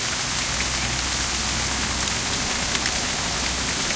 Bees on a huge kiwi plant
A recording of a lot of beens harvesting a huge kiwi plant